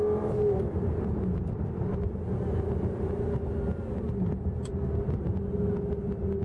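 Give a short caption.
Heffner twin-turbo Lamborghini Gallardo's V10 engine heard from inside the cabin. It runs low and uneven as the car pulls away.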